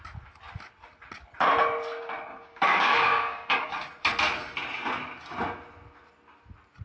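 Galvanized steel mounting-frame channels clanging against each other as a long rail is laid onto the solar-panel frame: two loud metallic clangs about one and a half and two and a half seconds in, the first ringing on, then several lighter knocks.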